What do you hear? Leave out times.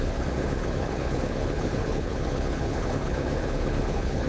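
1987 VW Vanagon's gasoline engine idling steadily with a ballast resistor in the ignition coil circuit. The resistor has stopped the coil multi-striking, so the engine runs better and smoother instead of misfiring.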